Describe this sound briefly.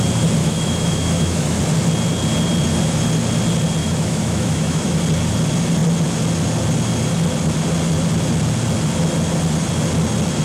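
Boeing B-29 Superfortress's four Wright R-3350 radial piston engines and propellers droning steadily in cruise flight, heard from inside the cockpit. A thin high whine comes and goes above the drone.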